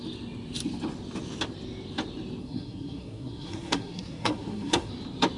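Car door lock mechanism and linkage rods worked by hand: a series of sharp, irregular clicks, about eight in all, with a steady low hum behind them.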